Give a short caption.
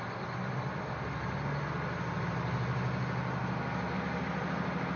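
KiHa 40 diesel railcar running along the line.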